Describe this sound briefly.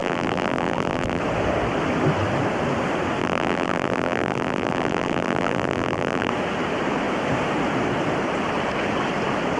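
Whitewater river rapids rushing steadily, a continuous, unbroken wash of fast water over rocks.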